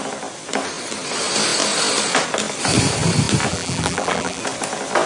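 Handwriting: a pen scratching steadily across a writing surface as an answer is written out, with small breaks between strokes.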